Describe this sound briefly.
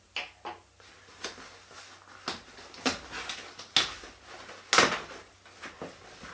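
Corrugated cardboard shipping box being opened by hand: flaps pulled up and folded back, with a string of irregular cardboard scrapes, rustles and knocks.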